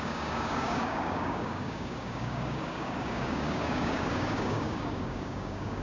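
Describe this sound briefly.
Motorcycle engines, a 1990 Yamaha TZR250 two-stroke twin and a Kawasaki Ninja ZX-10R, running and revving as they pull away.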